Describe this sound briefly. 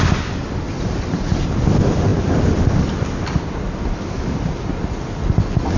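Room tone of a lecture hall.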